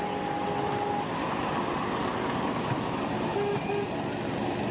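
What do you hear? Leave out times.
Miniature railway train running past: the small locomotive's engine and the passenger car's wheels rolling on the track make a steady mechanical noise.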